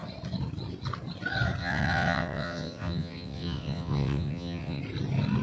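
A rooster crows faintly, once, about one and a half seconds in.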